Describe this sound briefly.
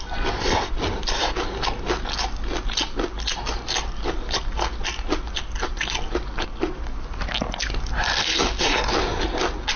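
Close-miked eating of crumb-coated deep-fried snacks: crisp crunching and chewing throughout.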